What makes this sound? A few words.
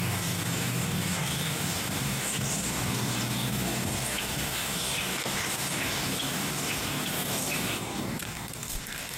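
door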